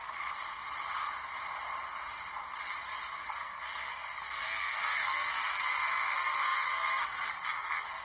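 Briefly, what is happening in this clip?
Enduro race cars running laps, heard as a thin, steady wash of engine noise with no bass, through a camcorder's small playback speaker. A few faint engine notes rise and fall as cars go by.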